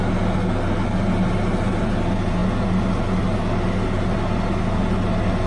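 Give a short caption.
Casablanca Lady Delta ceiling fan running steadily, its motor giving a constant low hum with the rush of air from the spinning blades.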